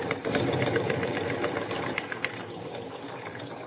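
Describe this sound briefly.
Metal meat grinder running steadily and crushing square cookies into crumbs, its mechanism grinding under a dense crackle of breaking biscuit.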